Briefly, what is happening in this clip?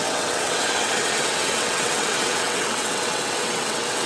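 Kenmore Progressive upright vacuum cleaner running steadily as it is pushed over a hard vinyl floor.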